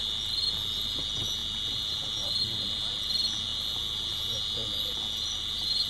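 Crickets chirring in a steady high-pitched night chorus, with louder pulses recurring about once a second.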